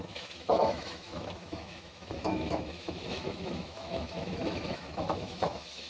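Perforated metal spoon scraping and knocking against an aluminium pot as pieces of mutton are stirred and fried in oil, with a sharp knock about half a second in.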